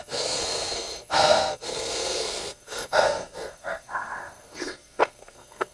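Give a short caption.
Heavy hissing breaths in and out, the sound of someone suffering from very spicy food.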